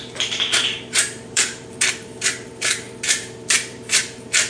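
Hand pepper mill being twisted, grinding black peppercorns in a steady run of short gritty rasps, about two to three a second.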